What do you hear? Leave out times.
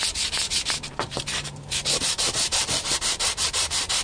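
The metal body of an old bubble level being rubbed back and forth by hand on silicon carbide sandpaper.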